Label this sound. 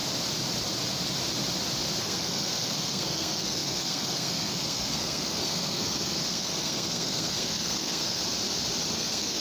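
floodwater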